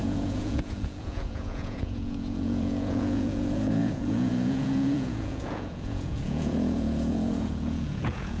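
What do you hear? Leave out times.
KTM 250 EXC-F enduro bike's single-cylinder four-stroke engine running under the rider, its revs rising and falling with the throttle.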